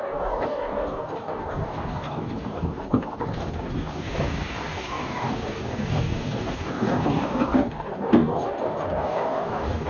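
Hens clucking softly in a henhouse over a steady low rumble, with rustling and a few knocks, the loudest at the very start and a pair near the end.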